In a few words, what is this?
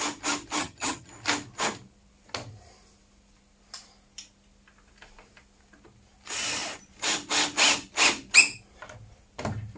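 cordless drill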